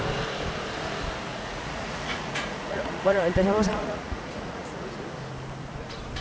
Soundscapes > Urban
20251114 PlacaAllende Birds Cars Humans Complex
Urban Ambience Recording in collab with Coves del Cimany High School, Barcelona, November 2026. Using a Zoom H-1 Recorder.
Birds, Cars